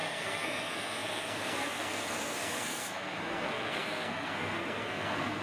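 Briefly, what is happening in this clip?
WAP-4 electric locomotive and LHB passenger coaches rolling past slowly as the train pulls in, a steady rumble of wheels and running gear.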